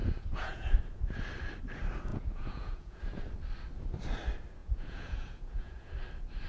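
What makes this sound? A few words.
breathing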